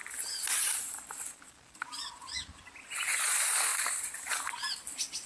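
Tall grass rustling and swishing as someone moves through it at the edge of a weedy pond, with a sharp click about half a second in and a louder rustling burst about three and a half seconds in.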